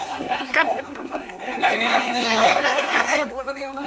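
A crowd of men talking over one another. The chatter is busiest from about two seconds in.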